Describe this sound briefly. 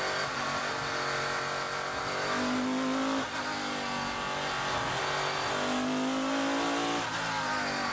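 Superlite Eagle Coupe race car engine at full throttle, heard from the cockpit.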